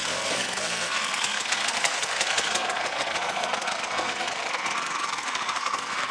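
Off-road dirt bike engine running as the bike rides through a shallow rocky creek, with water splashing around the wheels.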